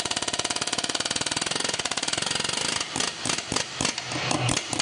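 Pneumatic impact wrench hammering rapidly on the rear control-arm bolt of an Infiniti G37 to loosen it, then stopping about three seconds in, followed by a few separate metallic knocks and clinks of the tool and bolt.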